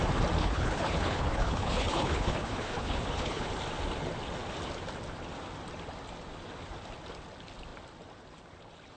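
Running-water ambience, an even wash with faint drips, fading out steadily to silence.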